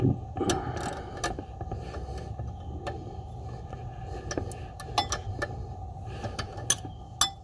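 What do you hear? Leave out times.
Ratchet wrench and hand tools working bolts in a car's engine bay: irregular metal clicks, clinks and small knocks against engine parts, with short pauses between.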